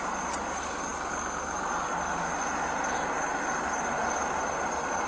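Steady vehicle and road-traffic noise with a thin, high, steady tone above it.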